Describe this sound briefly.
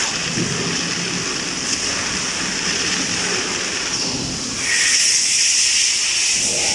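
Bubble film wrapping machine running: a steady high hiss with louder hissing surges now and then.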